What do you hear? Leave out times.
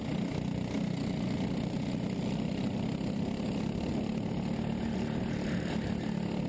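Racing kart engine running hard at high revs, heard from on board the kart.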